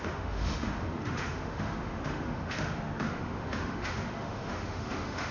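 A small ball being passed from hand to hand around the legs, heard as soft irregular taps, about one or two a second, as it meets each hand.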